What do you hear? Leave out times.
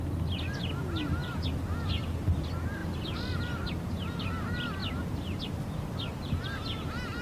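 Several birds calling at once: quick chirps and short whistled notes overlapping throughout, over a low steady rumble.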